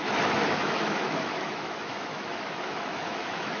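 Loud, steady rushing noise like hiss, starting abruptly and easing off slightly. A man's voice begins just before the end.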